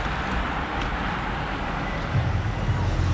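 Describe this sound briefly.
A pack of road-racing bicycles passing at speed, a steady rushing of tyres and wind.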